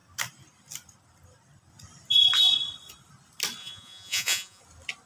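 Knife tapping and scraping against a plate while slicing through a pizza: a series of sharp clicks, with a short high squeal of the blade dragging on the plate about two seconds in and another near the end.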